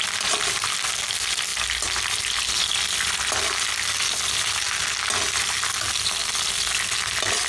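Shredded raw jackfruit sizzling as it is stir-fried in hot oil in a kadhai. A spatula scrapes and clicks against the pan about five times.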